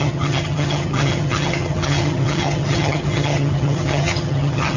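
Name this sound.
kitchen knife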